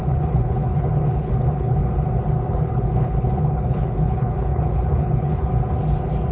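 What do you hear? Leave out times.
Steady low hum and rumble of a stopped electric train, heard inside the carriage, with a couple of faint steady tones over it.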